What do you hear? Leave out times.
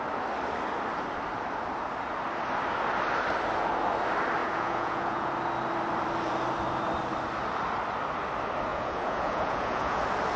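Steady dual-carriageway traffic.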